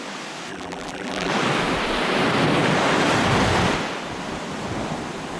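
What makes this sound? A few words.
ocean waves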